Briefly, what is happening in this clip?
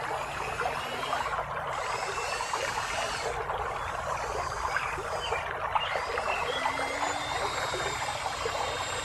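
Creek water flowing and trickling over stones, a steady rushing babble.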